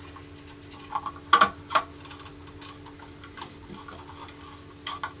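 Small light clicks and taps of hands and a screwdriver working wires into an alarm expander board's screw terminals: a few scattered clicks, then a quick run of them near the end, over a faint steady hum.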